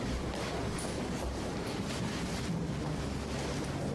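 A steady rustling hubbub of people moving about a hall, with shuffling and plastic bags being handled, and many small scattered clicks and knocks.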